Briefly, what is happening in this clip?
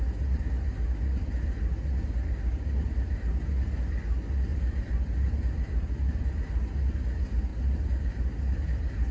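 Freight train of empty intermodal well cars rolling past close by: a steady, loud rumble of steel wheels on the rails, strongest in the low range.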